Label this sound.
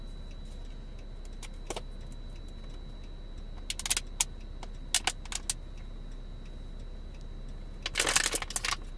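car interior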